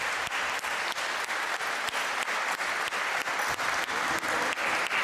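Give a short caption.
Group of people applauding.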